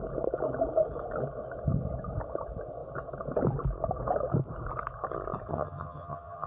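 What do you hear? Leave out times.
Muffled underwater sound picked up by an action camera held just under the surface: water sloshing and gurgling, with a low rumble and frequent dull knocks and bumps as the camera moves in the water.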